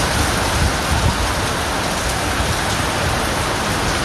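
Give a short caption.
Heavy rain pouring onto wet stone paving: a steady hiss.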